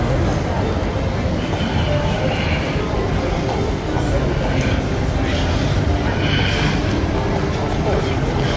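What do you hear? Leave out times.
Shopping-mall indoor ambience.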